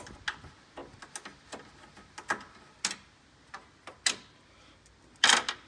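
Irregular clicks and knocks of hands and hand tools working on plastic car trim panels and their fasteners, about a dozen separate taps with the loudest near the end.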